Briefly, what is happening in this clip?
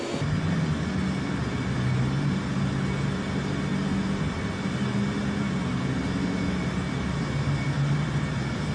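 Steady low engine drone, its pitch slowly wandering up and down.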